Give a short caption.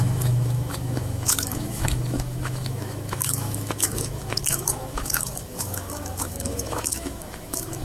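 A person chewing a mouthful of slate pencil, with irregular sharp crunches as the brittle pieces break between the teeth.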